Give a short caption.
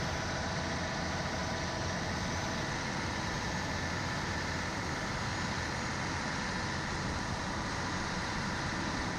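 John Deere 9330 four-wheel-drive tractor's six-cylinder diesel engine running steadily while pushing corn silage across the pile with a front push blade, heard close up from a camera mounted on the tractor.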